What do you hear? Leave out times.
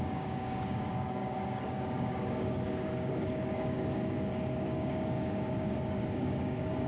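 Combine harvester running under load while harvesting soybeans, heard from inside its cab.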